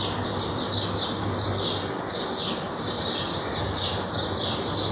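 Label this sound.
chirping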